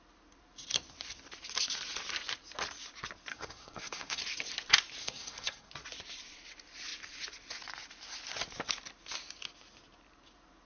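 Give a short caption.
Washi tape being peeled, torn off and pressed onto notebook paper, with paper rustling: crinkly tearing and small clicks in three bouts, with quiet gaps between.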